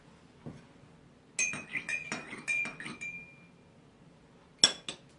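A teaspoon stirring milk into tea in a china teacup, clinking quickly against the cup's side with a ringing tone for about two seconds. About four and a half seconds in comes one sharp clink as the spoon is set down on the saucer.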